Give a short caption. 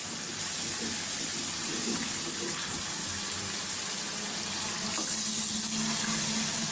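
Spiced masala sizzling in a hot karahi.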